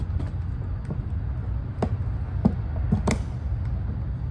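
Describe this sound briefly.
Irregular taps, clicks and a few sharper knocks as a box cutter is worked around the cut-out in a hollow plastic skeleton head, one knock trailing into a brief scrape, over a steady low hum.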